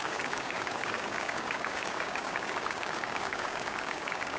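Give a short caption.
Applause from a large crowd of assembled soldiers.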